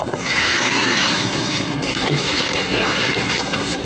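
A magnet-fishing rope hisses as it pays out on a cast, fading after about a second and a half. A few small clicks and a short knock follow.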